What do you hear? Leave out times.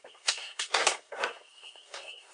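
A hand staple gun clacking as plastic vapor barrier sheeting is stapled up to wood framing, with the poly sheet crinkling: an irregular string of sharp snaps and rustles.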